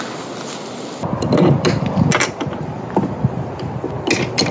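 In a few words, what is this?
wood handling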